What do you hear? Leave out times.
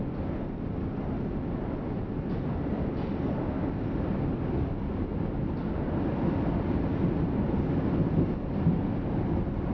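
Berlin U-Bahn F87 train heard from inside the car while running: a steady rumble of wheels and running gear on the track, with scattered clicks.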